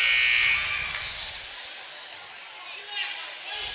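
Gymnasium scoreboard horn sounding a long steady note that cuts off about a second in, the signal ending the break before the fourth quarter. Then the murmur of the crowd in the gym.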